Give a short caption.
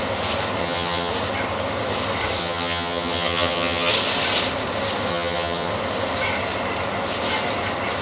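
Plastic bag rustling and crinkling as raw beef is tipped from it and pressed onto onions in a pot, over a steady hiss and low hum.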